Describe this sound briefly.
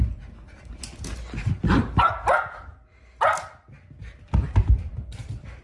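Shetland sheepdog barking in short bursts and panting as it runs zoomies, its paws thumping and scrabbling on the floor between barks.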